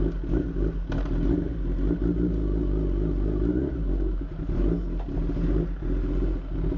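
Inline-four superbike engine running at low revs as the motorcycle rolls off at walking pace, the throttle opening and closing slightly, with another superbike's engine running just ahead.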